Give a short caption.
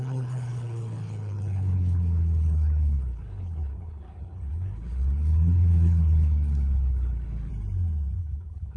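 1995 Peugeot 306 widebody rally car's engine, heard from inside the cabin.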